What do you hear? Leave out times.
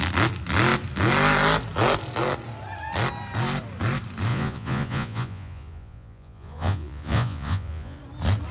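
Lifted mud truck's engine revving hard again and again, its pitch climbing and dropping in quick surges as it spins its big tires through the dirt.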